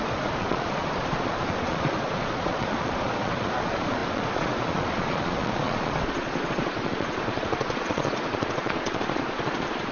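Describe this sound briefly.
Steady rush of a shallow, rocky river pouring over small stepped weirs and around stones.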